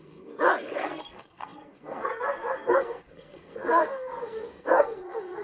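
Kangal shepherd dog on a leash barking aggressively at another dog: a string of loud barks, about one a second.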